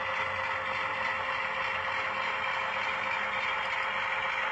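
HO scale model diesel locomotive running slowly along the track: a steady, even running sound with a faint constant tone.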